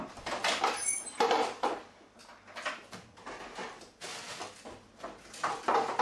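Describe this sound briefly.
Kitchen cupboard doors opening and shutting, with things knocked and clattered about on shelves and counter in several bursts of knocks and rattles.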